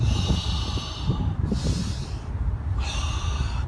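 A man taking two deep breaths between exercises, each a long rush of air, the first lasting about a second and a half and the second near the end. A low steady rumble runs underneath.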